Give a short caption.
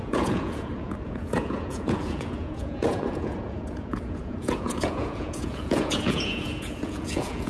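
Tennis rally on an indoor hard court.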